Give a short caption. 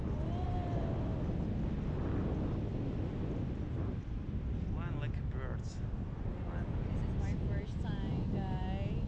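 Steady airflow buffeting the camera microphone during a tandem paraglider flight, loud and unbroken.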